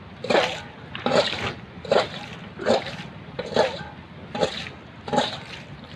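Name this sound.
water splashing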